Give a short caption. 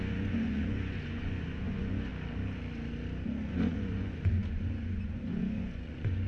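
Quad bike (ATV) engine heard from on board, running hard under racing load; its pitch drops and climbs again several times as the rider throttles off and back on.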